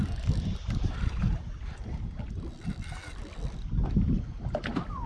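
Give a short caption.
Wind buffeting the microphone over water against the hull of a drifting boat, a steady low rumble with a few knocks.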